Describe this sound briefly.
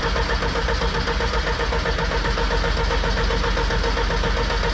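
Ford Escort RS Turbo's 1.6 CVH turbo four-cylinder engine being cranked over on the starter motor without catching. It starts abruptly and runs at a steady, unbroken level. The engine is not getting fuel, which the owner puts down to the intercooler pipes being off, so the fuel metering valve senses no air flow.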